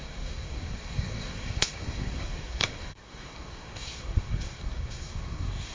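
Dry driftwood sticks knocking together twice as they are handled and sorted. Then a stick scrapes and digs into sand in short strokes, about twice a second, over a steady low rumble.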